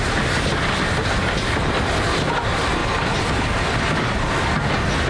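Great Western Castle-class steam locomotives coupled in a line, rolling slowly past at close range: a steady rumble of wheels and running gear on the track.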